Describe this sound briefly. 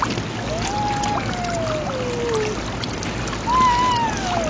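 Water from a garden hose trickling and spraying steadily into an inflatable kiddie splash pool.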